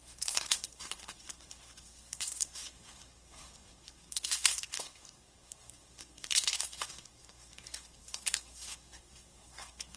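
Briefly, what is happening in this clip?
Clay macaron squeezed and torn apart by hand, its dried clay skin crackling and crinkling in repeated short bursts.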